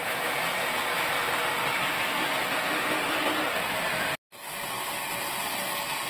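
Large band saw cutting lengthwise through a log: a steady, even rush of blade and motor noise. It cuts out abruptly for a split second about four seconds in, then picks up again.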